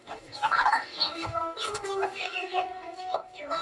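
Newly hatched chicks peeping in quick, high, falling chirps, with a mother hen clucking low beneath them. A louder call comes about a second in.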